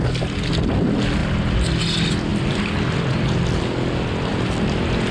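A steady low motor drone, with gusts of wind on the microphone that are strongest in the first second or so.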